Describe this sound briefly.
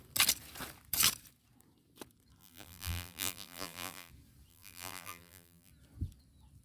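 Digging and scraping through soil and old rubbish with a metal hand tool.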